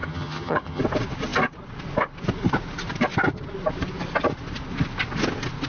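Scrap pallet boards of ash and pine knocking and clattering against each other as they are pulled from a car's hatch and stacked on a concrete floor: a string of irregular wooden knocks.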